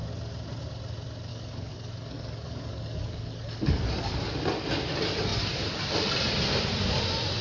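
A low steady engine hum, then about halfway through a sudden loud crack as the concrete water tower starts to give way. It is followed by continuous rumbling and crackling of breaking concrete as the tank topples.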